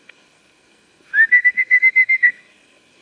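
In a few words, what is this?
whistling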